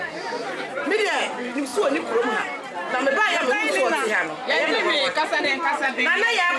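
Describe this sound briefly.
Speech: a woman talking into a handheld microphone, with other voices chattering over her.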